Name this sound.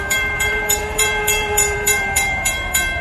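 crossing bell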